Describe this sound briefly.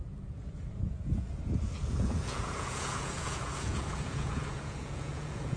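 Jeep Wrangler engine running at low speed as it creeps along a muddy, rutted trail, its low note rising and falling with the throttle. There are a few louder thumps along the way.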